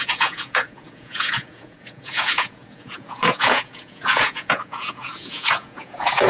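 Rustling and handling noise at a desk close to the microphone: a string of short, irregular rustles, with the loudest one near the end.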